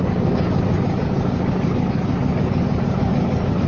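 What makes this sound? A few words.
tractor engine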